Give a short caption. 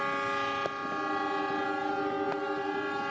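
Several diesel locomotive air horns sounding at once, held in a long overlapping chord.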